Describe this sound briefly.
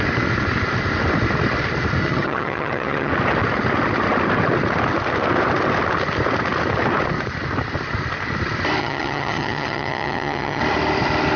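Yamaha Xeon 125 scooter's carburetted single-cylinder engine running while riding, with wind rushing over the microphone.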